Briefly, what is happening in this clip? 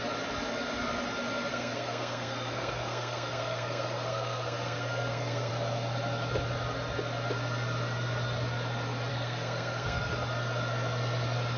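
Rotary floor machine running, its rayon-blend cleaning pad spinning on low-pile carpet.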